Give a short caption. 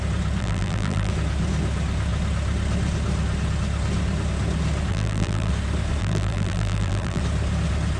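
Engine of a Cub light airplane running at low taxi power, heard from inside the cockpit, with the propeller turning.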